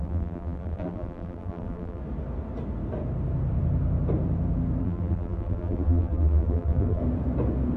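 A low motor rumble with a faint steady hum grows louder about two and a half seconds in and eases off near the end. A few faint clicks and taps sound over it.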